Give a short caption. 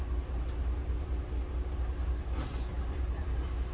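Heuliez GX 137 city bus running, its Iveco Tector 7 diesel engine giving a steady low rumble.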